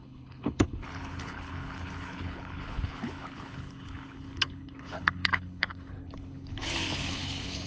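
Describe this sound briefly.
A boat motor running with a steady low hum.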